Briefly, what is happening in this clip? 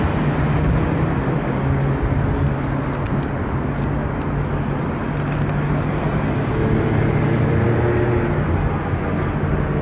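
Fishing boat's engine running steadily, a low hum under a rushing background noise.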